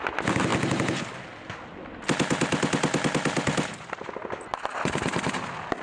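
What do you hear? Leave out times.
Belt-fed machine guns firing on a live-fire range.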